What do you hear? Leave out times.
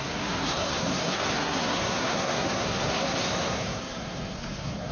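Small Baltic Sea waves breaking and washing up a sandy beach.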